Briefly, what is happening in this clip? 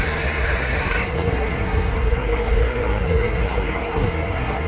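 City-centre street traffic noise.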